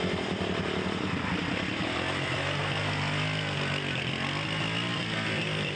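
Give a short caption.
Small motorcycle engines running close by, one revving as the bike pulls away. The engine note bends in pitch early on.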